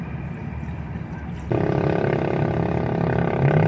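Antifreeze coolant glugging out of a plastic jug into a car's coolant expansion tank. About two seconds in, a louder steady drone with several held tones cuts in abruptly and takes over.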